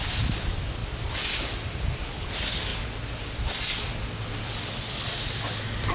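Lawn sprinkler spraying water with a steady hiss that swells four times, about a second apart, as the spray sweeps past, then holds even.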